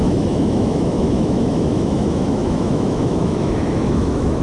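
Wind buffeting the microphone mixed with the wash of breaking surf: a loud, steady low rush.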